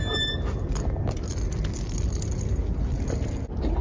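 Light metallic jingling and rustling amid dogs moving about, with a brief high thin tone near the start.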